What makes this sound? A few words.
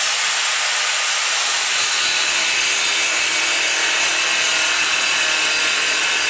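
angle grinder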